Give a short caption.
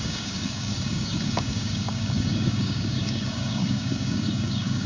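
Claas Arion tractor's diesel engine running steadily under load as it pulls a Claas square baler along a straw windrow, a continuous engine drone with the baler working behind it.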